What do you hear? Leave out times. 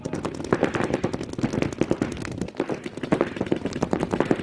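Several paintball markers firing rapid, overlapping strings of shots as in a speedball game.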